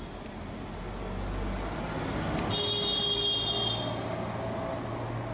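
Road traffic running, with a vehicle horn sounding briefly at the start and again for over a second about two and a half seconds in, over water being poured into a plastic bottle.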